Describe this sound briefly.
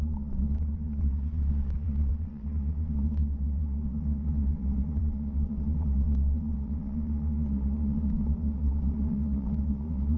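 Wind buffeting the microphone of a bike-mounted action camera, mixed with road-bike tyre roar on asphalt, while riding at 30 to 40 km/h. A loud, steady low rumble, with a few faint ticks.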